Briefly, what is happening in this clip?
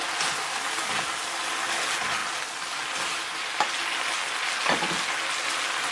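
Chicken and choy sum sizzling in a nonstick pan with a little sauce, a steady hiss, while a spatula stirs with a few scrapes and knocks against the pan.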